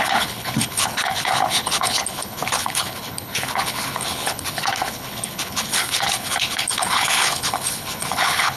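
Two huskies nosing tennis balls around the cups of a metal muffin pan to get at hidden treats: irregular light taps, clicks and knocks of balls and muzzles against the tin, mixed with dog sniffing.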